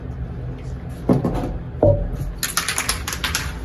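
Two light knocks of small objects set down on a table, then about a second of quick rattling clicks, like the mixing ball inside a spray paint can as the can is shaken before spraying.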